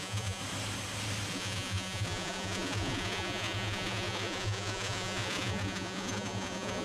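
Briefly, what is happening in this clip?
Pressure washer running, its motor and pump whining under the hiss of the water jet spraying onto the motorcycles. The sound changes abruptly several times.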